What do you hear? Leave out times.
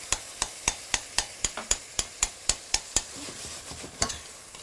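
Onions and canned peeled tomatoes sizzling in a hot stainless steel sauté pan while a metal spoon stirs and crushes the tomatoes.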